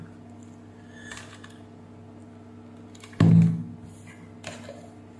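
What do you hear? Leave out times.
Handling a plastic steam iron freshly filled with water.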